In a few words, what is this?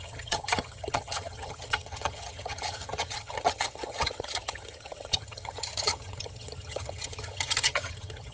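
knocking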